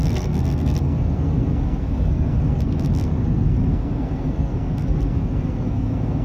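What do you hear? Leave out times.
Steady low rumble of a 4x4 on winter tyres, heard from inside the cabin as it drives over a snowy, icy highway.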